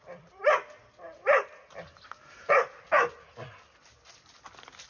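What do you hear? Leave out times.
Dog barking in short, sharp single barks.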